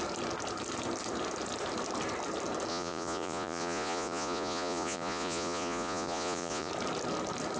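Thick curry gravy simmering in a steel kadai, a faint steady bubbling hiss with scattered small pops.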